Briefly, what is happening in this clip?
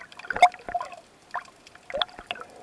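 Underwater sound heard through a camera's waterproof housing.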